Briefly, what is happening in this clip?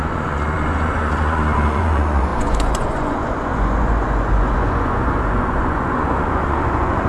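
Steady road traffic noise from passing cars, a low rumble.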